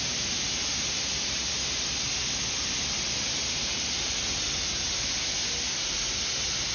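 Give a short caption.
Metropolitan Railway No. 1 steam tank locomotive standing with steam hissing loudly and steadily.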